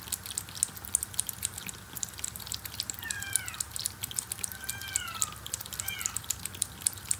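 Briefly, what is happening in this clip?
Two kittens lapping water from a bowl: a fast, faint run of tongue clicks.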